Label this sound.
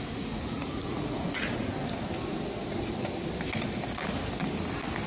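handling noise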